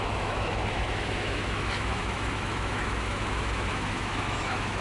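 A large bus engine idling steadily, a constant low hum.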